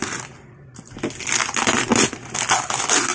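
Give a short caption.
Clear plastic wrap crinkling and crackling as it is handled and cut away from a cardboard box with a utility knife.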